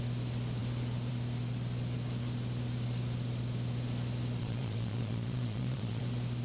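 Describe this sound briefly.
Beechcraft Bonanza A36's piston engine and propeller droning steadily in flight, a low, unchanging hum over a rushing hiss of air.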